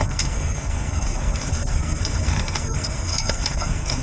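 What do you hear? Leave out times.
A few faint plastic clicks and taps of rocker switches, wiring connectors and a switch panel being handled, scattered through, over a steady low background rumble.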